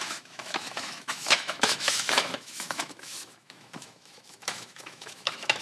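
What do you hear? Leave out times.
A paper envelope being opened and a folded letter pulled out and unfolded.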